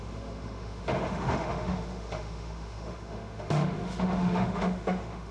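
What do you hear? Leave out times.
Volvo EC210 excavator's diesel engine running steadily.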